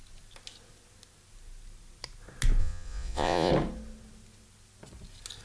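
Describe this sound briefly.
Hands handling thin wires and small parts of a micro quadcopter: scattered small clicks and taps.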